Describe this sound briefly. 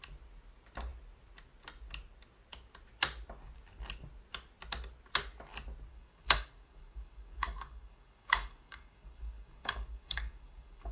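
Irregular small metallic clicks and taps from the cam stack of a Singer 401a sewing machine as it is jiggled by hand to work it loose.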